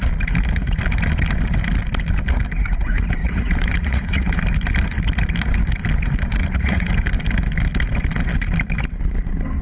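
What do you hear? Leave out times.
RC stadium truck running hard, heard from the GoPro mounted on it: a loud, dense mix of drivetrain noise and chassis rattles with sharp knocks.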